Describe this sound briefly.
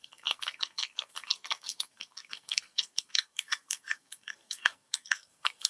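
Cat chewing raw meat.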